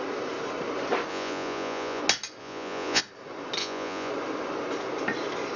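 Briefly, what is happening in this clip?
Steady rush of air from the forge blower with a few scattered hammer strikes.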